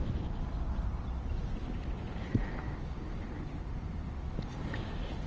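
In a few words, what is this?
golf club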